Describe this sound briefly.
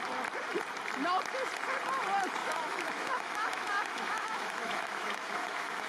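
A large opera-house audience applauding steadily, with a few voices calling out in the crowd.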